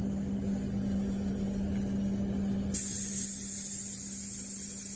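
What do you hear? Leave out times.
Compressed-air hiss of an Aeropro A608 gravity-feed air spray gun spraying paint, over a steady low hum.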